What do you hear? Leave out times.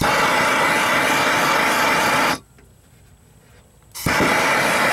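MAP gas torch flame hissing in three bursts, each switched on and off abruptly, the last the longest, while it heats the aluminum hull to melt low-temperature aluminum brazing rod.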